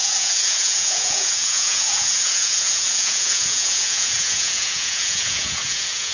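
Two bottles of cola erupting in a soda geyser: a loud, steady hiss of foam spraying out, easing slightly in the second half and cutting off suddenly.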